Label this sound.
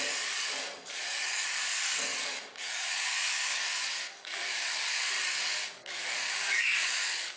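cockatiel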